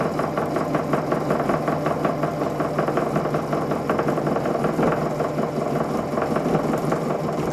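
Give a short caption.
Sieg SX3.5 milling machine with a face end mill cutting a metal block: a steady motor hum under the rapid chatter of the cutter's teeth.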